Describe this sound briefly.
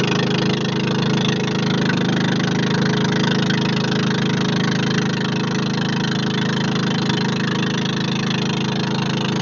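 Small boat's engine running steadily as the narrow wooden boat travels at speed.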